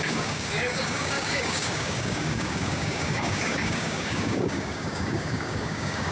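Heavy sea and storm wind against a small vessel: a continuous rush of breaking waves and spray against the hull, with a big wave breaking over the bow near the end.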